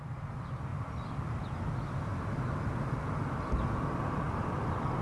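Airbus A321 airliner on final approach, its jet engines a steady low rumble growing steadily louder as it nears.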